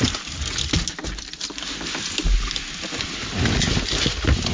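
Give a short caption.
Hands working on car interior trim: a rapid run of clicks, knocks and low thumps as panels and tools are handled, with rustling throughout.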